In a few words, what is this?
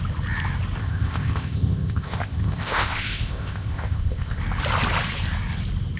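wind and waves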